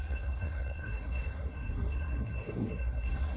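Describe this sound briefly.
Freight cars of a mixed freight train rolling past close by.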